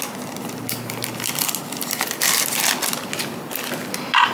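Small clear plastic packets of diamond painting drills crinkling as they are handled, in scattered short bursts, the loudest near the end.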